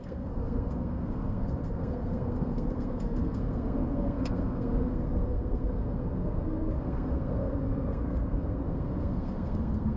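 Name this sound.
traffic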